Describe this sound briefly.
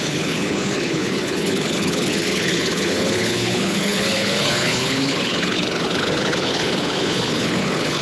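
A long column of Vespa scooters and Simson mopeds riding past close by, one after another. Their small engines, many of them two-strokes, run and rev in a loud, continuous overlapping drone, each engine note rising and falling as it goes by.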